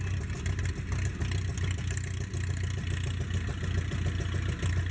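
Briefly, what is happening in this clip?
Small garden tractor engine running at a steady speed as it tows a train of barrel cars.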